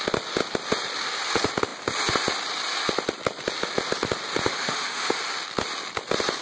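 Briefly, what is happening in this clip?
Fireworks going off.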